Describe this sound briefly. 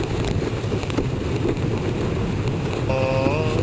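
Wind buffeting the microphone and water rushing along a windsurf board sailing fast through choppy water: a steady low rumble.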